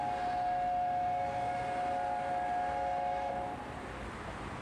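Chime whistle of the Gresley A4 steam locomotive 60009 Union of South Africa sounding one long blast: a steady chord of several notes that cuts off about three and a half seconds in.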